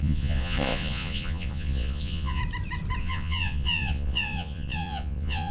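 An animal calling: a run of about nine short yelping calls, each falling in pitch, roughly two a second, starting a little under two and a half seconds in.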